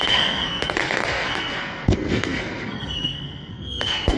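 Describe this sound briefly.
Consumer fireworks going off: several high, wavering whistles and a string of sharp cracks.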